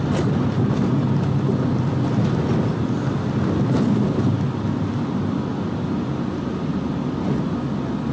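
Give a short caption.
Steady engine and road noise inside the cabin of a 2005 MCI D4500CL coach under way, with a few short rattles or knocks.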